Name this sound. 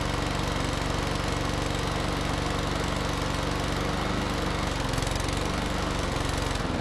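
lawnmower engine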